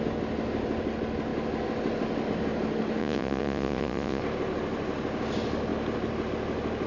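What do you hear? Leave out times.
Steady street noise of a large vehicle's engine running nearby.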